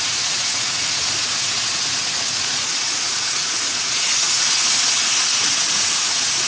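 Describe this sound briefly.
Lamb chops sizzling as they sear in a hot cast-iron skillet: a steady frying hiss that flares up louder several times as more chops are laid into the pan.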